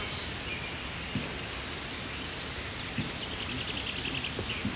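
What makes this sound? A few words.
outdoor ambience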